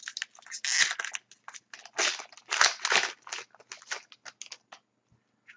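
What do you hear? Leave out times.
Trading-card pack wrapper being torn open and crinkled by hand.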